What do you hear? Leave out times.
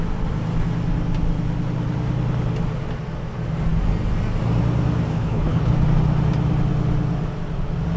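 A lifted Jeep Cherokee XJ's engine is working under load as it crawls over boulders, its revs rising and falling with the throttle.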